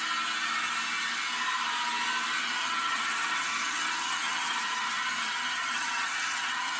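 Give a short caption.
Automatic dish head polishing machine running steadily, its motor-driven abrasive head grinding and polishing a stainless steel dish head. A steady mechanical whine of several tones over a grinding hiss.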